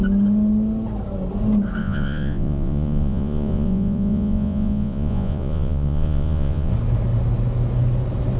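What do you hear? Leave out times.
Turbocharged Škoda Felicia's 1.3-litre pushrod four-cylinder engine heard from inside the cabin under way.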